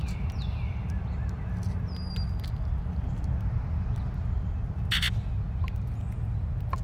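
Grackles and cowbirds feeding at a seed feeder, with scattered sharp taps of beaks pecking at the seed tray. A few short falling bird chirps come near the start, and one short loud rasp about four and a half seconds in, over a steady low rumble.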